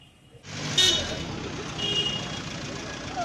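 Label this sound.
street ambience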